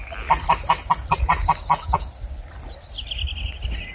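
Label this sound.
goose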